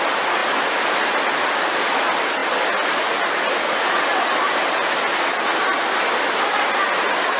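Flash-flood torrent of muddy water rushing down a street: a loud, steady rush of water.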